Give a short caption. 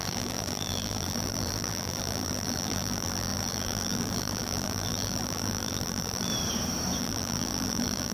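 Crickets trilling in a steady, continuous high-pitched chorus, with scattered faint short chirps.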